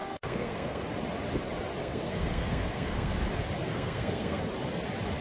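The Marmore Falls (Cascata delle Marmore): a large volume of water pouring down the falls and cascades in a steady, dense rush. There is a brief gap just after the start.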